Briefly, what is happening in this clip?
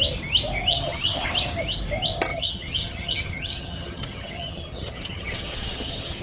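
Birds calling.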